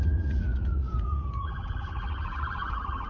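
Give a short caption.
An emergency-vehicle siren heard from inside a car.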